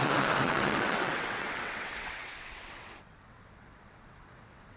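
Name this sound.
waves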